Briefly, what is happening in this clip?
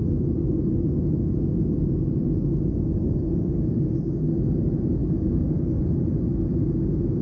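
Steady cabin noise inside a Boeing 737-800: a dense, unchanging low rumble of its CFM56 jet engines and airflow.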